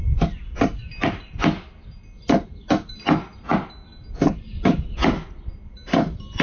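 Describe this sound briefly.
Hammer driving nails into a wooden beehive box.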